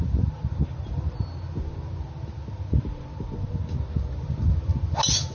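A golf club hitting a teed-up ball on a tee shot: a single sharp, ringing strike about four and a half seconds in, over a low steady rumble.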